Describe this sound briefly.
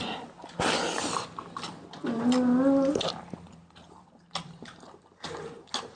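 Eating by hand from steel plates: scattered clicks and small handling noises of fingers working rice against the plates, and chewing.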